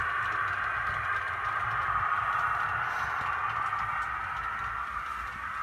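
Model trains running on the layout: a steady whirring hiss from motors and wheels on the track, with a low rumble underneath.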